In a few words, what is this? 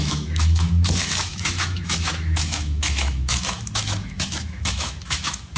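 pestle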